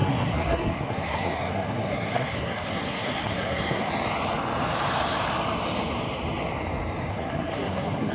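Handheld LeTorch searing torch on a gas cylinder, its flame hissing steadily against a steak in a cast-iron skillet. The tone of the hiss shifts slowly as the flame is moved over the meat.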